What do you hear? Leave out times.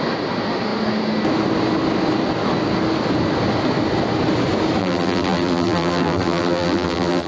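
Heavy-forging shop noise as a 200-ton clamp crane lowers a red-hot steel forged shell into a water quench tank.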